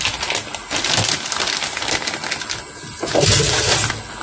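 A clear plastic bag of green plastic model-kit runners crinkling as it is picked up and handled, with light clicks of plastic parts. A louder, lower rustle comes about three and a half seconds in.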